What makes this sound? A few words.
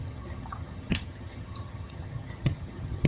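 clicks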